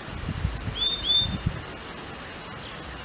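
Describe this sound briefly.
Purple-throated euphonia (fim-fim) calling.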